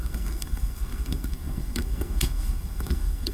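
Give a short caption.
Scattered sharp clicks, taps and light scrapes of precision repair tools on an iPhone 12's internals: a small screwdriver on tiny board screws, tweezers and a plastic spudger prying, over a low steady background hum.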